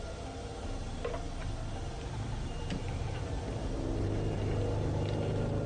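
A steady low mechanical hum, like a car running, that grows louder over the last couple of seconds, with a few light clicks.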